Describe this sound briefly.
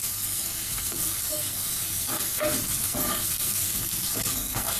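Chopped onion and garlic sizzling in hot oil in a frying pan, with a steady hiss, while a spatula stirs them, scraping and tapping on the pan many times.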